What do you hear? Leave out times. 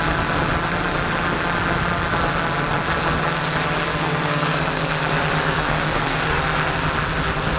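Multicopter's electric motors and propellers whirring steadily, heard through the camera mounted on the craft, under a constant rushing hiss.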